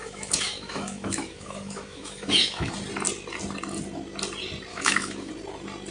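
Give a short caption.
A person eating rice by hand: close chewing and lip-smacking mouth noises with irregular short clicks as fingers mix food on the plate. A faint steady hum runs underneath.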